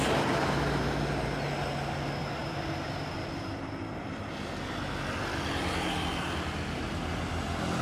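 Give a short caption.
Diesel trucks pulling loads uphill in steady road traffic, their engines running hard at low speed.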